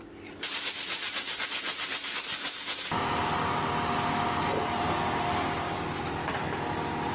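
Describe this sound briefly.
Aluminium foil crinkling in quick crackling bursts as it is folded over a baking tray.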